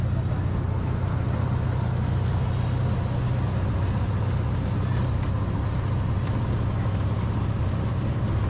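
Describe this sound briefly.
Steady low engine hum of a small park ride train pulling open-sided passenger cars, heard from a seat aboard.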